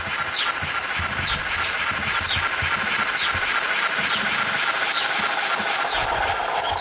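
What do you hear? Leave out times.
OO gauge model trains running.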